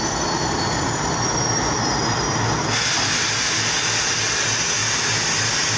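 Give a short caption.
WDG3A ALCO-type diesel locomotive and its coaches rolling slowly past, with wheel and rail noise and high-pitched wheel squeal at times. The engine runs with a steady low hum.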